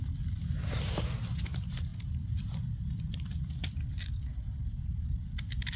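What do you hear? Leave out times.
Irregular crunching and crackling in forest-floor litter while mushrooms are being picked, over a steady low rumble on the microphone.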